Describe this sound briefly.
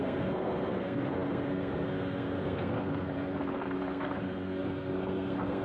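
Yamaha RX-King's two-stroke single-cylinder engine running at a steady cruise, its pitch drifting gently, with wind rushing over the microphone.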